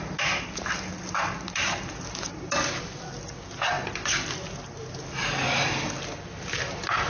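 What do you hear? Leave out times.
Kitchen tongs stirring and tossing sauce-coated spaghetti in a non-stick frying pan.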